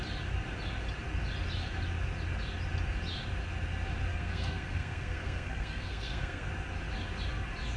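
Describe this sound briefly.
Four-way cross lug wrench being spun to run lug nuts off a boat trailer wheel, with light scattered metallic ticks. A steady low rumble runs underneath and is the loudest sound.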